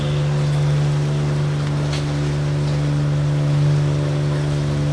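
Ship's engines droning steadily across the water: a deep even hum with several steady tones layered above it.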